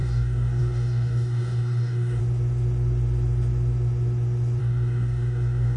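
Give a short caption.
Steady low hum of room tone.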